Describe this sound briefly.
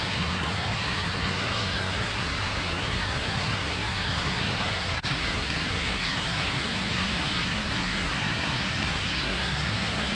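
Loud, steady in-flight noise of a propeller aircraft heard from aboard a chase plane: a low engine and propeller hum under a rushing hiss of airflow.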